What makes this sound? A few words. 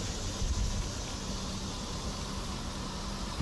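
background noise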